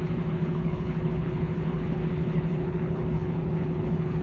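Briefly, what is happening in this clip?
Steady hum inside the cabin of an Airbus A318-111 taxiing, its CFM56 engines at idle, with two steady low tones and a few faint clicks.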